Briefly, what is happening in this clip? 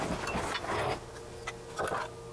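Irregular small clicks, taps and scrapes of hands handling a sheet-metal oscilloscope chassis and the wiring inside it.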